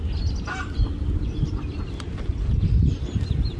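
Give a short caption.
Dry toetoe grass tinder catching fire, with a few soft crackles.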